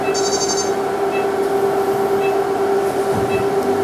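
Endovenous laser unit giving short high beeps about once a second over a steady hum, with a brief higher chirp near the start: the device's signal tones while the laser fires during fibre pull-back.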